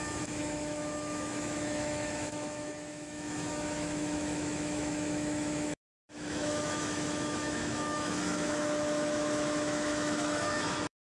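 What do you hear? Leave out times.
Motion Master 5-axis CNC router running, its 10 HP Colombo spindle giving a steady whine over a loud rushing noise.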